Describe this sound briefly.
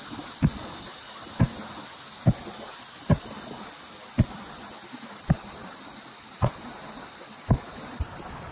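Forest insects chirring steadily in a high band.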